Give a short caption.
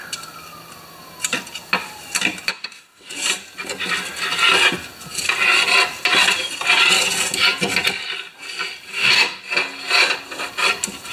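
Clicks, taps and scraping of metal and plastic as a lawnmower's recoil starter parts are worked by hand in their housing.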